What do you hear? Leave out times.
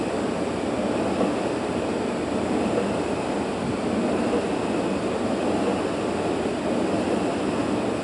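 Concept2 SkiErg's flywheel fan spinning under repeated double-pole pulls: a steady rush of air that grows a little louder as the pace builds.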